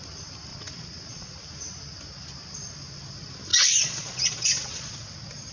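Infant long-tailed macaques squealing shrilly, one longer squeal about three and a half seconds in and then two short ones, while they wrestle. A steady high insect drone runs underneath.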